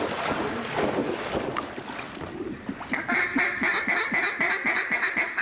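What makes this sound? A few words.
duck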